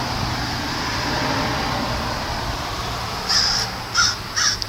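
Three short, harsh bird calls in quick succession, over a steady low hum.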